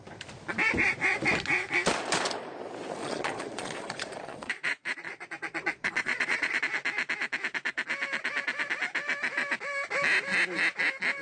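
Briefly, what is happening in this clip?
Loud, rapid mallard-style quacking and fast feeding chatter, running almost without pause and broken by a few short gaps.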